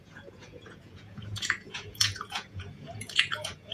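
Soft, wet chewing and mouth smacks of someone eating boiled dumplings, scattered and irregular, starting about one and a half seconds in.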